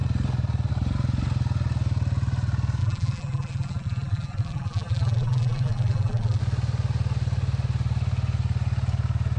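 ATV engine running at steady, moderate revs as the quad churns through a mud hole.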